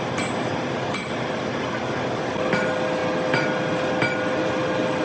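Large engine lathe running, its tool cutting a rusty steel shaft, with a steady machine noise and five sharp, ringing metallic clinks. A steady tone sets in a little before the middle.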